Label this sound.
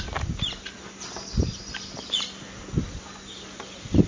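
bird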